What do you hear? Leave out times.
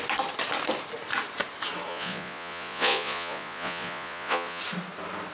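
Stiff brush scrubbing a steel three-jaw lathe chuck, in irregular strokes of scraping with metallic clinks.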